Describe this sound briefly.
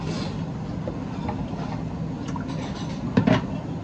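Glass and ceramic tableware clinking.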